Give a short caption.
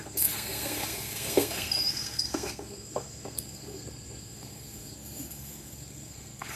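A plastic induction cooktop is handled and set down on a tiled floor, with a few sharp knocks and some rustling, amid short stretches of low murmured speech. A steady faint high-pitched whine and a low hum run underneath.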